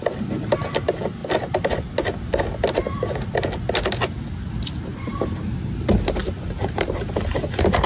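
Hands working the plastic cabin air filter housing on a Kubota LX2610 tractor cab: a run of irregular clicks and knocks, with a louder knock about six seconds in.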